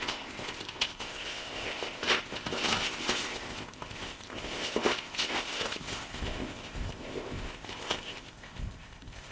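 Cardboard and packaging rustling and crinkling as items are dug out of a shipping box by hand, with a few sharper knocks and clicks, one of the sharpest about eight seconds in.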